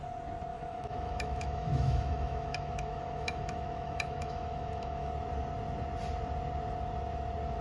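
Steady machine hum with a constant high whine and a low rumble, and a run of small sharp clicks about one and a half to four seconds in, from a finger working the thumbwheel switches of the homogenizer delay timer.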